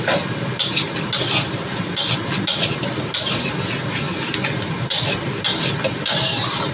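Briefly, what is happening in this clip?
Metal spatula stirring and scraping in a wok of simmering tomato and onion sauce, with irregular sharp clinks against the pan over a steady simmering hiss.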